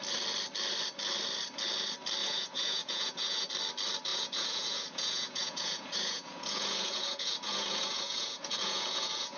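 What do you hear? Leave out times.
A turning tool cutting a log spinning on a wood lathe: a continuous rasping hiss of wood being shaved away, full of rapid ticks.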